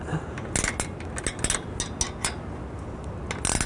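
A 10 mm ratcheting wrench clicking in short, irregular runs as it gently snugs the elevation lock bolt on a steel antenna mount, with a louder quick run of clicks near the end.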